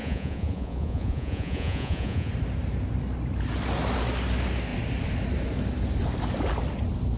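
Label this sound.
waves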